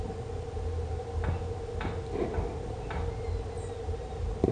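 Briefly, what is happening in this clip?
A steady hum and a low rumble run throughout.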